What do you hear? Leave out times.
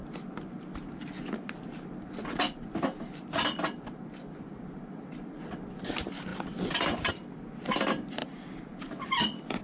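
Hand-stitching a boot welt: thread pulled through the leather welt and sole.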